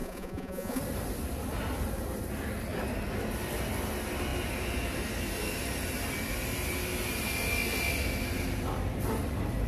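Water from a garden hose spraying and splattering on wet paving tiles: a steady hiss that grows louder and then eases near the end.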